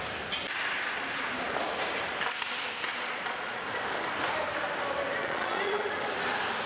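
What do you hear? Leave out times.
Ice hockey play in an echoing arena: voices of spectators and players calling out, with sharp clacks and thuds of sticks, puck and bodies against the boards.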